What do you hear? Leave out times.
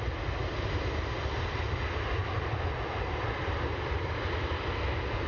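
Airbus A330 twin jet engines at takeoff power during the takeoff roll.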